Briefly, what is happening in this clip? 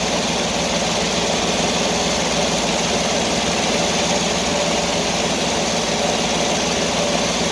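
Sawmill's engine running steadily at an even speed.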